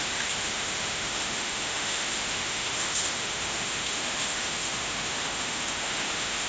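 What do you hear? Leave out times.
Heavy rain pouring steadily on foliage, with a few sharp ticks of drops close by.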